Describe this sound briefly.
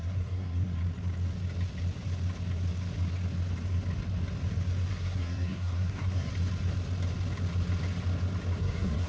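Tracked rice combine harvester's diesel engine running at a steady working speed while it cuts rice, an even low drone with no change in pitch.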